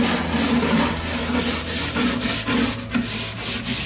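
Stiff-bristled hand scrub brush scrubbing the wooden side of a nightstand wet with Krud Kutter cleaner, in quick repeated back-and-forth strokes, about two to three a second.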